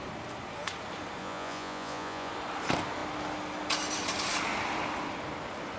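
Street traffic: a car's engine and tyres swell as it passes and then fade away, over steady road noise. Three sharp knocks come about a half, two and a half and three and a half seconds in.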